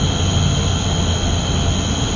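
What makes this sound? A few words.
insects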